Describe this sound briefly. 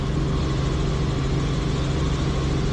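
Helicopter engine and rotor running steadily in flight: a constant loud drone with a strong low hum that does not change.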